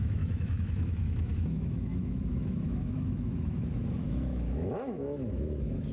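Motorcycle engines running close by in a steady low rumble, with one engine revving up and back down about four and a half seconds in.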